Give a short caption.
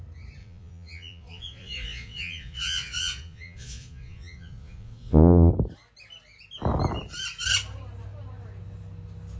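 A flock of birds chirping and squawking, many calls at once in bursts, over a steady low hum.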